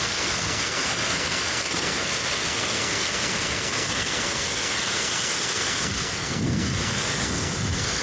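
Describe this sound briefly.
Steady wind buffeting the microphone, a constant rushing noise with a few stronger gusts.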